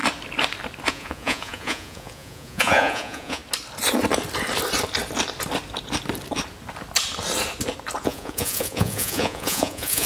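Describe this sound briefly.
Close-miked eating sounds of a man chewing mouthfuls of noodles and pork belly, dense with rapid crackly clicks and wet mouth noises. Between bites, his fingers scoop food off a foil-lined tray.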